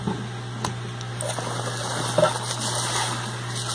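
A single soft knock near the start, then hands rummaging through crinkle-cut shredded paper filler in a cardboard box, giving a faint papery rustling with a few small clicks, over a steady low hum.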